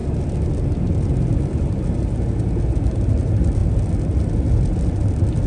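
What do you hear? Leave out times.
Car driving on a rain-wet road, heard from inside the cabin.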